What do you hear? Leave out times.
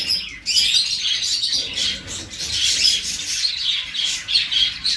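Fantail pigeons cooing in a few short runs of low coos.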